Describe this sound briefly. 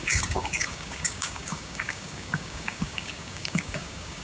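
Pekingese dog chewing a treat: faint, irregular crunches and clicks of its teeth.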